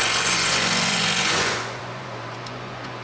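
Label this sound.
impact driver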